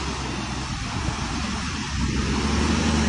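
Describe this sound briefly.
Heavy armored vehicle on the move: a steady low engine drone under loud rushing road and wind noise.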